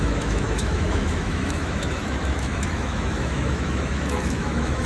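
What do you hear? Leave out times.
Steady road-traffic rumble from passing cars, with faint indistinct voices in the background.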